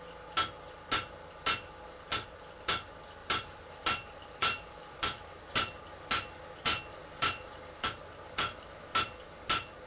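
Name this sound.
anvil hammering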